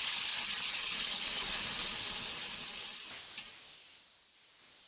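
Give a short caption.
Chuck roast sizzling loudly as it goes into hot olive oil in an enamelled cast-iron Dutch oven.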